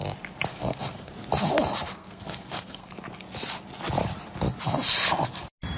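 A pug chewing and mouthing a plush toy, with irregular bursts of chewing and breathing noise close to the microphone. The sound cuts off abruptly near the end.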